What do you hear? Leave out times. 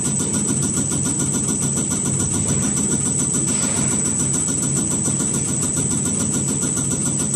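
Common rail injector test bench running an injector test: its motor and high-pressure pump run steadily under a rapid, even ticking from the injector being fired, with a steady high-pitched whine over it.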